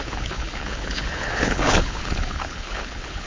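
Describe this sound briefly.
Rustling and swishing in wet grass.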